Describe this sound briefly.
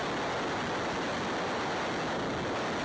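Steady rush of wind over the microphone of a camera on a motorcycle riding at highway speed. It is an even, unbroken roar that covers any engine or tyre sound.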